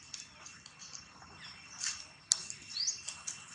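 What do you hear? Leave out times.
Small birds chirping.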